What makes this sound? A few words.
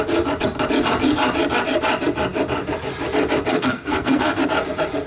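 metal file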